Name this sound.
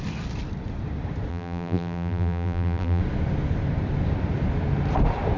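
car door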